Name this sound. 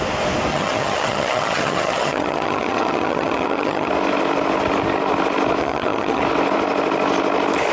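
boat engine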